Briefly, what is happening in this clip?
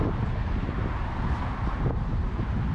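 Steady wind rushing and buffeting on a GoPro's microphone while riding a bicycle into a breeze.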